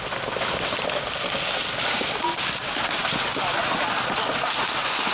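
Crunching and clattering of loose stones and dry leaves as a small 4x4 crawls slowly over a rocky trail, with irregular knocks of rock against tyre and underbody.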